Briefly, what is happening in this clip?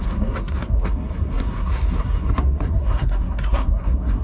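Close-mic eating sounds: a person biting into and chewing crispy fried chicken, with irregular crunches of the breading, over a steady low hum.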